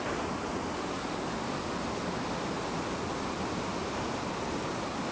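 Steady rush of a big whitewater rapid, powerful river water churning through waves and holes.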